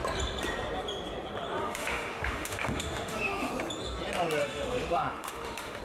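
Badminton racket hits on a shuttlecock and players' footsteps on a sports-hall floor: a string of sharp, irregular impacts echoing in a large hall, with voices in the hall.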